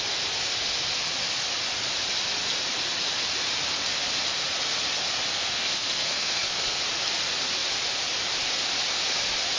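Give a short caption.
Heavy rain falling steadily in a thunderstorm, a dense, even hiss with a few faint sharp taps.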